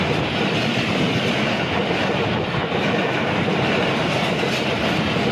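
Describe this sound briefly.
Hazara Express passenger train on Pakistan Railways.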